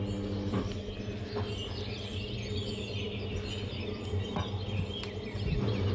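Small birds chirping faintly over a steady low hum, with a few short clicks, the sharpest about three-quarters of the way through.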